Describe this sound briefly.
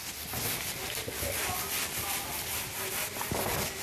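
A whiteboard being wiped clean with a gloved hand.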